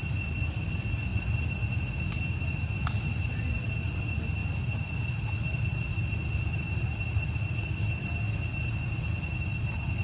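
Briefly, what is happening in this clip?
Steady high-pitched insect drone, one unbroken tone held throughout, over a faint low background rumble.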